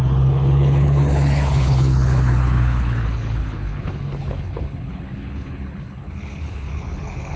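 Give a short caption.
Road traffic crossing close by.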